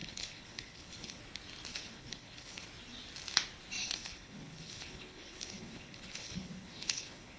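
Small scattered clicks and crinkles from handling a piping bag and turning a metal flower nail while piping whipped-cream petals, with one sharper click about three and a half seconds in.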